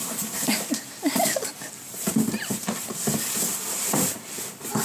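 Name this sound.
cardboard box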